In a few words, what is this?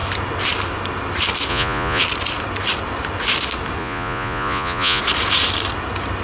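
ferro rod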